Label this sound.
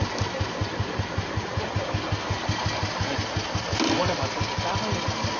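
motorcycle engine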